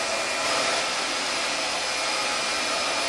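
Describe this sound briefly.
Steady whir of the cooling fans in racks of running network switches and servers: an even rushing hiss with a few faint steady whines held in it.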